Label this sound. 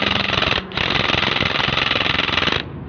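impact wrench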